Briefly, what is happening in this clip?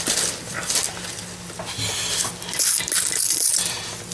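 Items being moved about on a cluttered workbench while someone hunts for a bottle of polish.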